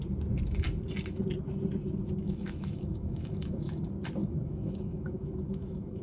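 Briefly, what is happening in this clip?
A person biting and chewing salt-baked chicken skin and meat: irregular small clicks and smacks of the mouth.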